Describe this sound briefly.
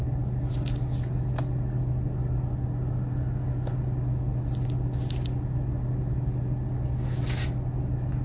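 A steady low hum, with a few faint short clicks scattered through it.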